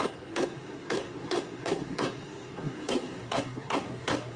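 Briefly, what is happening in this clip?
Pneumatic nail gun firing into pine deck boards.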